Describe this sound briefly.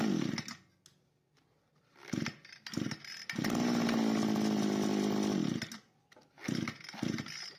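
Iseki 261 26cc two-stroke brush cutter engine pull-started. It runs fast with two brief dips in speed.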